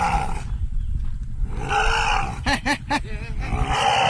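Elephant calf giving three hoarse, rasping trumpet-roars, one at the start, one about two seconds in and one near the end, the calls of a calf separated from its mother. A steady low engine rumble from an idling motorbike runs underneath.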